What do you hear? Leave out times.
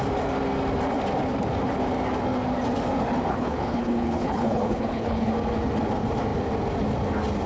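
Onboard running noise of a JR 115-series electric train, heard inside a motor car: a steady rumble of steel wheels on rail.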